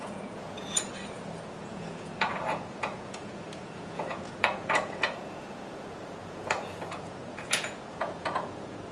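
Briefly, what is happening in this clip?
A string of irregular light metallic clicks and clinks as a drill press chuck is turned by hand and a steel tap wrench and Acme tap are handled.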